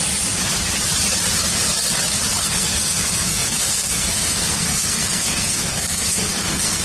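Steady outdoor background noise: a high hiss that swells briefly several times over a low rumble, with one sharp click about two seconds in.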